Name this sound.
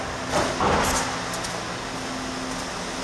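room tone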